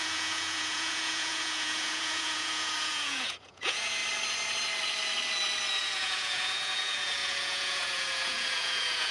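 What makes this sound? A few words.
cordless drill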